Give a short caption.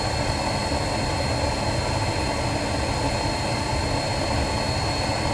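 Homemade JJ52 turbojet, built around a turbocharger and fitted with a new combustor, running steadily: a constant high whine over a rush of combustion and air noise.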